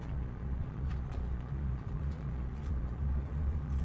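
Street ambience: a steady low rumble of city traffic, with a few faint light ticks on top.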